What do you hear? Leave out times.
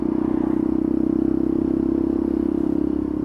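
Motorcycle engine running steadily while riding at town speed, a continuous drone that swells slightly a couple of times with the throttle.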